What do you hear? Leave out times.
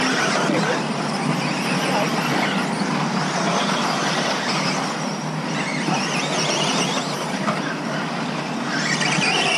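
Electric 1/10 two-wheel-drive RC buggies racing on the track.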